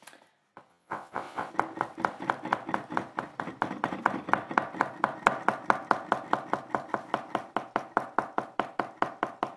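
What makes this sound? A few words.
oil pastel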